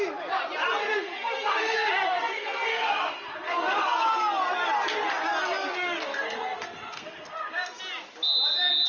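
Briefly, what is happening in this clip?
Many voices shouting and calling over one another during a football match.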